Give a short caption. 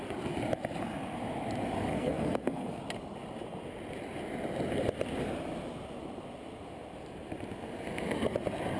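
Highway traffic swelling and fading as several vehicles pass.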